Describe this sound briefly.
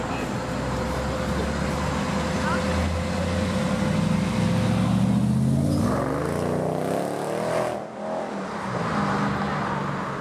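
Renntech-tuned Mercedes E55 AMG's supercharged V8 pulling away and accelerating, its note rising in pitch.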